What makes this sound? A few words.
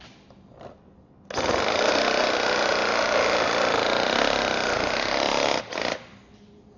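reciprocating saw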